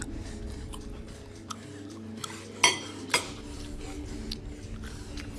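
Cutlery and a plate clinking and knocking in a few scattered short clicks, the two loudest about two and a half seconds in and half a second apart, over a low steady hum.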